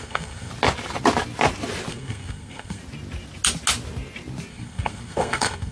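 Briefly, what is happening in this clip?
Small plastic clicks and knocks from handling a soldering iron, its USB cable and a charger plug.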